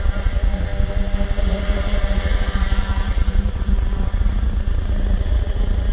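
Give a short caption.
A tricopter's electric motors and propellers whirring.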